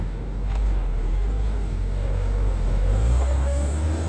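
Diesel engine of a Mitsubishi light box truck pulling up a steep, rough dirt grade and passing close by. The low engine rumble shifts in pitch about three seconds in as the truck goes past.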